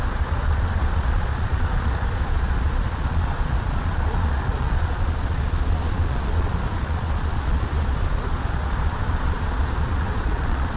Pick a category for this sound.
Soundscapes > Nature